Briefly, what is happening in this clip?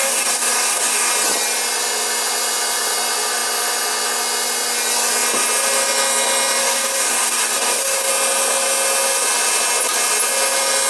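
Laser cutter running as it cuts birch plywood.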